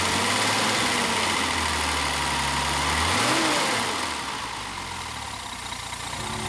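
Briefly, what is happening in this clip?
1969 Mercedes-Benz 280 SL (W113) fuel-injected inline-six idling with the bonnet open.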